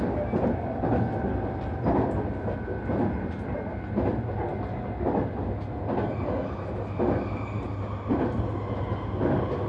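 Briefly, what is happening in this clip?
Nankai Main Line express electric train running, heard from inside a passenger car.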